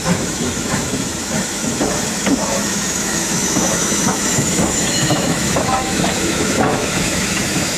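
LMS Ivatt Class 2 2-6-2T steam tank locomotive heard at close quarters, hissing steam steadily as it moves slowly past, with irregular soft beats and knocks from the engine.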